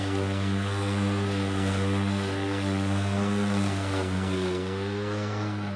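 EGO 56V Select Cut cordless mower running, its motor and blades making a steady hum with a whine over the noise of grass being cut at a low cutting height. The pitch sags a little about two thirds of the way through and drops more deeply near the end as the motor labours under the load, then picks back up as the sound grows quieter.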